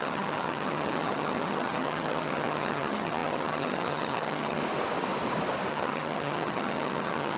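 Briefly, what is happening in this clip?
Small rocky mountain stream flowing over stones.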